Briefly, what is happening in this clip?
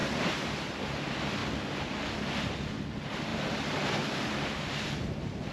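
Motor boat under way: rushing bow wake and spray along the hull, with wind buffeting the microphone and a steady low engine hum underneath.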